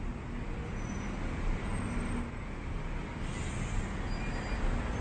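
Road traffic passing on a city street: a steady low rumble of engines and tyres that grows slowly louder.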